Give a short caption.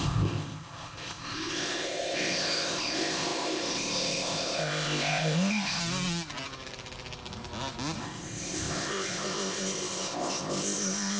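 Small engines of youth micro dirt bikes running hard, with a high buzzing note that climbs and falls as the throttle opens and closes, and short dips several times as the riders back off.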